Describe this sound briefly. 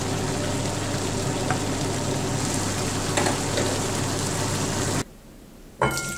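Diced bacon and carrot sizzling in a frying pan, a steady faint hiss with a low hum under it and a light tap or two of chopsticks.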